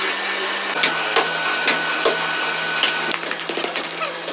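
Hand hammer striking cast-iron pieces in a pile: a few sharp metallic blows about half a second apart, then a quicker run of lighter taps. A steady hum runs underneath.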